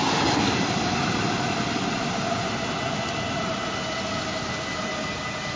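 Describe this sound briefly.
Two coupled GTW trainsets passing over a level crossing.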